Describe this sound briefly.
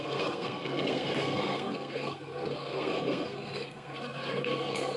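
Minced meat (Bihari keema) frying in its own released ghee in a pan on low heat, a steady sizzle over a low hum.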